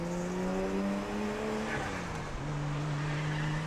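Toyota Chaser drift car's engine and aftermarket exhaust heard from inside its stripped cabin while driving on track. The note climbs gently for about two seconds, drops, then holds steady at a lower pitch.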